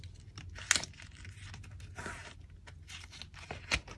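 Paper banknotes rustling and a soft plastic zip cash envelope crinkling as bills are handled and slid in, with a sharp click about a second in and another just before the end.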